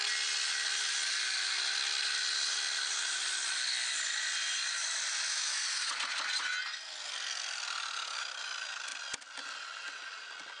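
Drillmaster 7¼-inch electric circular saw starting abruptly and ripping through a wooden board for about seven seconds. It then runs quieter and fades out near the end as the cut finishes, with a single sharp click about nine and a half seconds in.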